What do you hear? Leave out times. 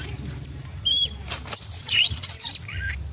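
Newborn long-tailed macaque crying in distress: a long run of short, high-pitched cries, each rising and falling in pitch, coming one after another.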